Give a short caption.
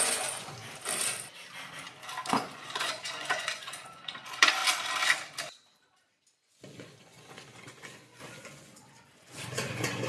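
Metal being worked by hand.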